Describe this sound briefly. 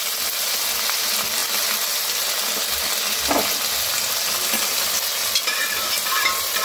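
Ginger-fennel paste and whole spices (bay leaf, dried red chilli, panch phoron, hing) sizzling steadily in hot mustard oil in a wok: a dal tempering being fried and stirred, with a couple of knocks against the pan.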